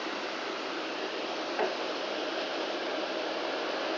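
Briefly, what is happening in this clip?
Granular fertiliser pouring from a big bag onto the mesh screen of a spreader hopper: a steady hiss.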